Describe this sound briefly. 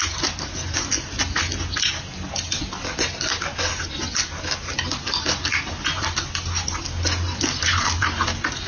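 Close-miked chewing of mouthfuls of food.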